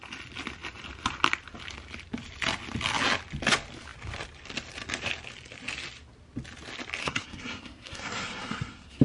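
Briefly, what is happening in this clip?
Paper packaging of an Apple headphone box crinkling and tearing as the pull-tab strip is torn away and the wrapping is pulled off, in irregular rustling swishes.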